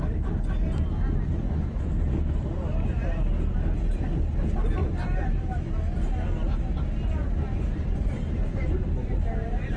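Passenger train running, a steady low rumble heard from inside the carriage, with people's voices talking over it.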